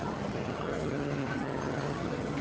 Chau. d'Ixelles, Ixelles, Belgique - Underground gallery ambience
A man is collecting money to prevent Noma disease.
Tech Note : Sony PCM-M10 internal microphones.
Région de Bruxelles-Capitale - Brussels Hoofdstedelijk Gewest, België / Belgique / Belgien